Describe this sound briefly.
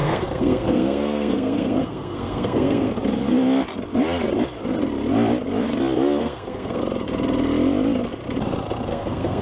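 KTM enduro dirt bike engine revving up and down repeatedly as it is ridden over rough, rocky trail.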